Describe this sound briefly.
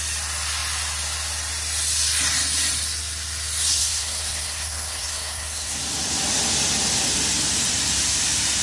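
Abrasive media blasting of a rusty steel boat hull: a loud, steady hiss of compressed air and grit from the blast nozzle, over a low hum.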